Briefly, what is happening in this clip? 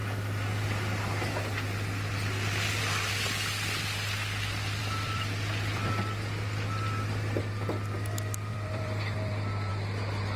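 Heavy earthmoving machine's diesel engine running with a deep steady drone, its reversing alarm beeping at an even pace in several spells.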